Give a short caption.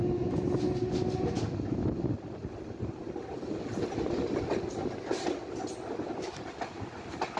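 HÉV suburban electric train running, heard from an open window.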